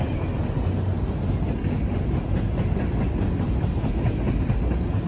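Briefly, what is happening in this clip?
Coal train's hopper cars rolling past close by: a steady rumble with the clickety-clack of the wheels on the rails.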